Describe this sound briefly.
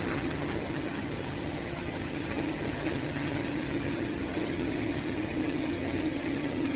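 60 hp Swaraj 963FE tractor engine and its mounted Swaraj Balkar B-525 combine harvester running steadily while the unloading auger discharges threshed paddy grain.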